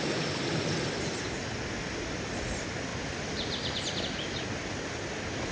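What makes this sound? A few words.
stream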